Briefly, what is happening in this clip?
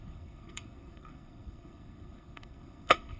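About six sharp, single cracks of paintball fire around a wooden bunker, spaced irregularly: a faint one.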